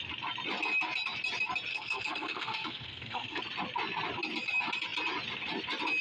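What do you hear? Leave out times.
Newly fitted Atlas hydraulic breaker on a Komatsu 210 excavator hammering on rock, a rapid metallic rattle of blows over the excavator's running engine.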